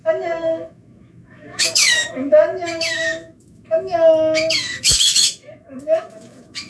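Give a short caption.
Green-cheeked conure giving about five loud, short screeching calls that fall in pitch, with softer chattering calls between them.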